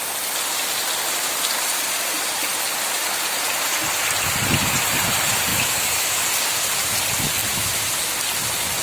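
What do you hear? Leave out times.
Heavy rain falling steadily on a wet dirt road, a dense, even hiss of drops.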